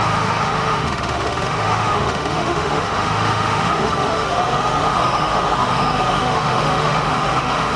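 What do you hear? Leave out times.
A BCS walk-behind tractor's small engine runs steadily, driving a Caravaggi straw chopper/blower.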